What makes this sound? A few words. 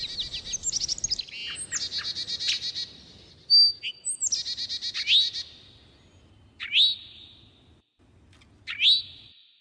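birds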